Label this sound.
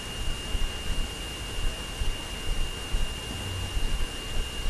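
background noise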